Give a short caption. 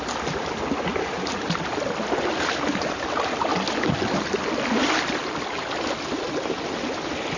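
Steady rush of water in a rocky forest stream, with irregular knocks and splashes scattered throughout.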